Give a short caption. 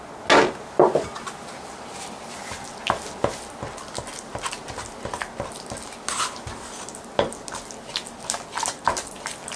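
A plastic bowl scraper working soft, sticky yeast dough and melted butter in a glass bowl, with irregular wet clicks and scrapes against the glass.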